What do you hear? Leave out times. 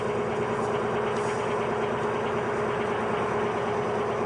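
Narrowboat engine running steadily at low revs, a constant hum with a steady tone.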